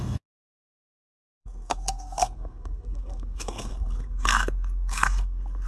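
Sika deer chewing: a run of irregular crunches and clicks that starts about one and a half seconds in, after a short silence, and is loudest around four and a half seconds in.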